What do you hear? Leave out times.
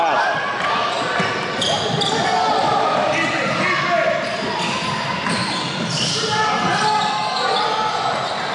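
Basketball game in an echoing gym: a ball bouncing on the hardwood court, short high sneaker squeaks, and continuous indistinct chatter and calls from players and spectators.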